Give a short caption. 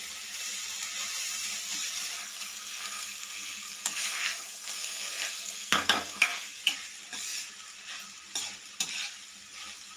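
Coriander paste and cooked rice sizzling in oil in a kadai while a metal ladle stirs them, scraping and knocking against the pan.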